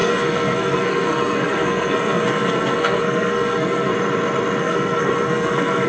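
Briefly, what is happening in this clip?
Sound-equipped model of a Class 70 diesel locomotive playing its recorded engine idling through a small EM1 speaker. It is a steady running sound with two short hisses.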